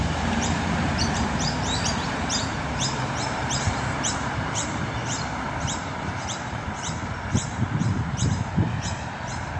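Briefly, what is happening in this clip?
Outdoor traffic noise.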